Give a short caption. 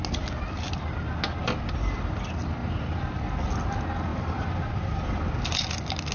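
Hands handling a plastic candy tube.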